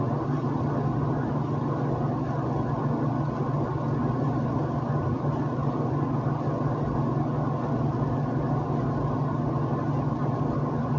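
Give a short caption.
Steady low hum with a hiss over it, from a running machine.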